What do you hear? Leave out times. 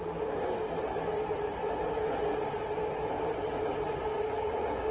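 A 1972-era BART legacy train passing at speed without stopping.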